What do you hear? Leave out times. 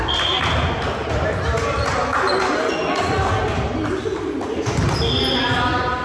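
Indoor volleyball play in a large, echoing gym: the ball is struck and bounces on the hardwood floor again and again, with players' voices calling out throughout.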